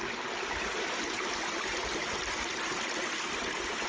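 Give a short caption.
Shallow creek running over rocks: a steady rush and trickle of water.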